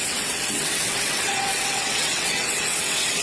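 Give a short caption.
SUDIAO D1-E door lock and hinge CNC machine running.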